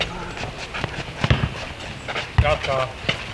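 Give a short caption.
A futnet ball being kicked, headed and bouncing on a dirt court in a rally, giving sharp irregular thuds throughout. Players' shouts come in between.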